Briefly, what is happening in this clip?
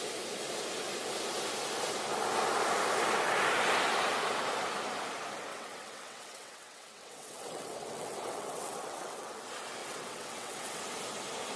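Ocean surf: waves breaking and washing in.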